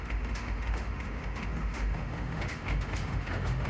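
International 6.9-litre diesel V8 idling through dual 5-inch straight-pipe exhaust stacks with flapper caps: a steady low rumble with light, irregular clicks.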